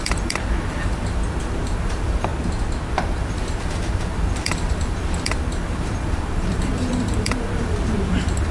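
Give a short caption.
Computer mouse clicking.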